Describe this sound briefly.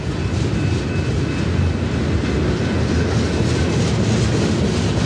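BNSF freight train rolling past with a steady rumble of wheels on rail and clickety-clack.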